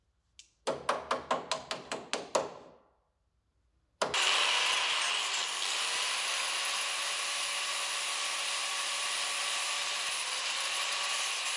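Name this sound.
angle grinder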